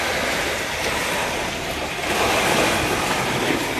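Small sea waves washing up on a sandy beach, a steady surf noise, with wind buffeting the microphone.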